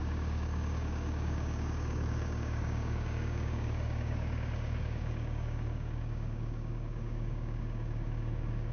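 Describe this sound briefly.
JCB 210S backhoe loader's diesel engine idling steadily.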